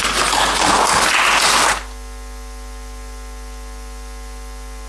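About two seconds of rustling and shuffling noise in the hall, with small scattered clicks, which cuts off suddenly. A steady faint electrical hum follows.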